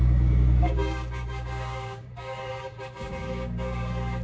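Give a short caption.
Caterpillar 3306 diesel engine of a heavy truck running, its speed and loudness rising and falling in steps.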